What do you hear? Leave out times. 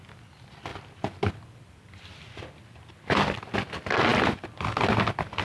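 Plastic sacks crinkling and potting soil rustling as soil is scooped with a small plastic scoop into plastic bags used as planting pots.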